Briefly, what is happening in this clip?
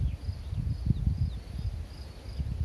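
Wind buffeting the microphone in uneven gusts.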